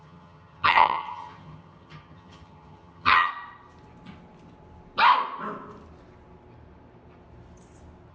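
Samoyed puppy barking three times, about two seconds apart, each bark short and sharp with a quick fade.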